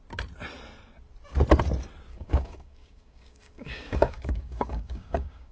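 Split seasoned red oak firewood pieces knocking against each other as they are set one by one onto a stack in a pickup truck bed. The wooden clunks are scattered, with the loudest cluster about one and a half seconds in and a few more in the second half.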